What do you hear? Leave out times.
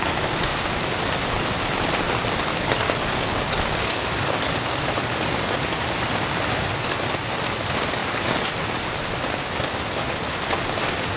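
Heavy rain falling steadily and pattering on the canvas tarp overhead, with scattered louder drips.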